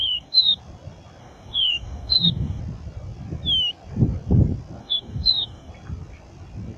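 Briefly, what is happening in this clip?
Caboclinho (Sporophila seedeater) singing.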